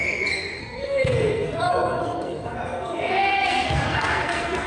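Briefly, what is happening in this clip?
Volleyball play in a large gym hall.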